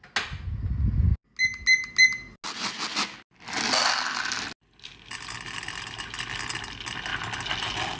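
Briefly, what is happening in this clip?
Water poured in separate short takes.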